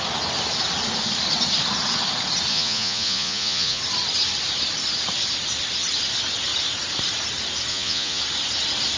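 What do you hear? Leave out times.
A flock of birds chirping together in a tree: a dense, steady chatter of many overlapping high calls.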